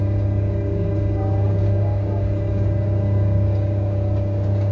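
Steady machine hum: a deep drone with several steady tones above it, unchanging throughout, with a few faint ticks.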